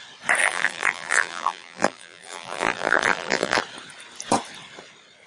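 Small plastic resurrection eggs being handled: a string of irregular sharp clicks and light rattles as one egg is put away and the next is pulled open. The loudest click comes about four and a half seconds in.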